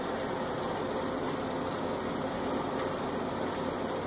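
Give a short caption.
Steady, unchanging mechanical hum, like a fan or appliance motor running, with a faint held tone in it.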